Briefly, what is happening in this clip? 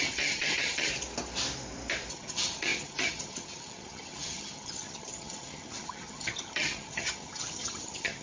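Hands working meat in a bowl of water in a stainless-steel sink.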